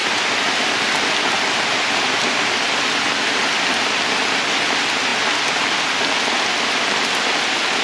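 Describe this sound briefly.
Heavy rain falling steadily: a dense, even hiss of downpour on wet ground and stone.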